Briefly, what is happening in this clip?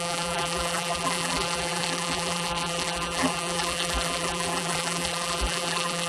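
Electric mixer running steadily at speed, whipping heavy cream: an even motor whir with a hiss that does not change.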